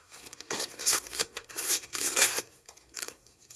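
Plastic wrapper of a Topps sticker packet crinkling and tearing as it is pulled open by hand, in a quick run of rustles starting about half a second in.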